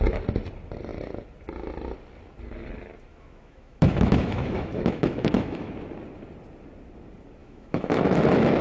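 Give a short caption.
Aerial fireworks shells bursting overhead.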